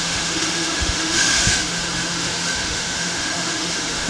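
A steady mechanical hum from a motorised machine, a whir with a fixed whine and a hiss over it that briefly gets louder about one and a half seconds in. It is an intrusive background noise that is holding up the recording.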